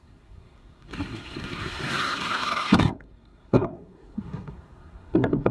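Cordless impact driver driving a screw through the PVC trough into a 2x4 end block, a whirr of about two seconds whose pitch drops as the screw seats before it cuts off. A few sharp knocks follow as the tool and trough are handled.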